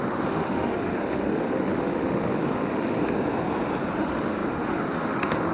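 Steady rush of turbulent water pouring over the rocks below a dam, with a couple of faint clicks.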